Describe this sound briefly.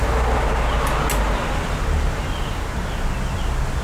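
Steady low electrical hum and faint hiss of a workbench.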